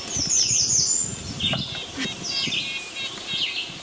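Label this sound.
bird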